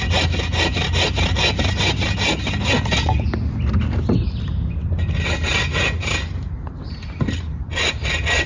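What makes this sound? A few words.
bow saw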